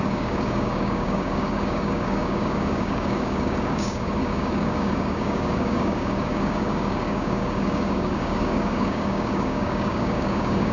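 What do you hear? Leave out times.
Chiltern Railways Class 168 diesel multiple unit running steadily on its diesel engines as it approaches and draws slowly into the platform.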